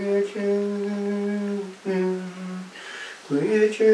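A single voice singing plainchant in long, steady held notes with short breaks between phrases; near the end a new phrase starts with an upward scoop in pitch.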